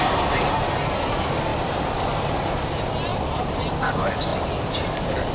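Steady noise of a moving coach bus heard from inside the passenger cabin, with passengers' voices and chatter over it.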